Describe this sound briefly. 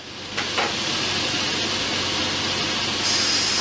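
Diced celery, carrot and onion sizzling as they fry in a stainless steel pot.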